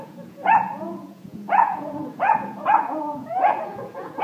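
A dog barking repeatedly: about seven short, sharp barks, each dropping in pitch, one every half second to a second.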